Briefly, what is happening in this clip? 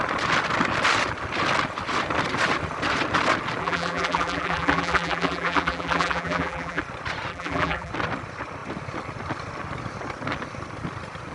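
Wind buffeting the microphone on a moving motorcycle, over the motorcycle's engine and road noise, in uneven gusts.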